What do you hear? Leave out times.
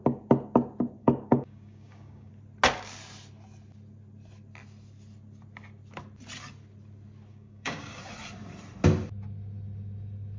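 Kitchen handling sounds over a steady low hum.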